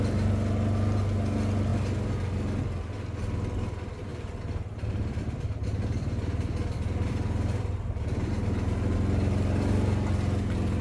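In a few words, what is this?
vehicle engine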